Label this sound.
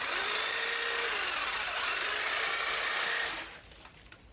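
power saw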